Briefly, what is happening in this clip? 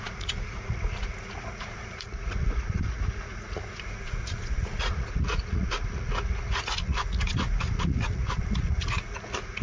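A person eating ramyeon noodles: slurping and chewing.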